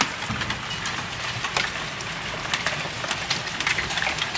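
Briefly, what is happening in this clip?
Hail and rain falling in a steady hiss, with many scattered sharp ticks of hailstones striking a wooden deck.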